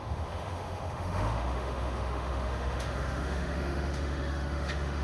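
Engine of a rail track-laying machine running steadily, louder from about one and a half seconds in, with a few clicks over it.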